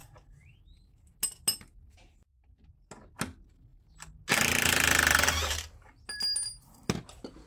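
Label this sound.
ratchet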